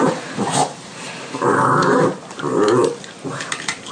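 Dog growling in three short bursts, the longest about halfway through.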